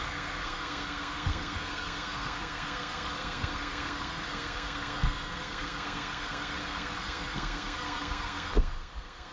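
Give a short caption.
Coin-operated car wash vacuum running steadily, its hose drawing air with a steady low hum underneath, and occasional low knocks.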